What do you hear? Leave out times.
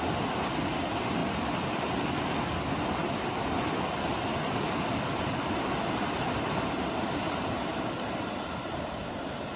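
Muddy river water rushing over granite rock slabs in rapids.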